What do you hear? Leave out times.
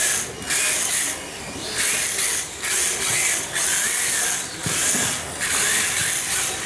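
Electric 1/10-scale RC drift car (3Racing Sakura D4) whirring with a high motor and drivetrain whine.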